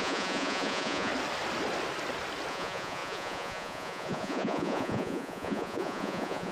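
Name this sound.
water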